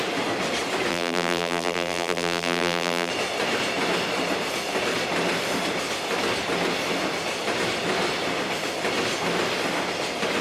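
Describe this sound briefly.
Container wagons of a long freight train rolling past with a steady rumble and clatter of wheels on rail.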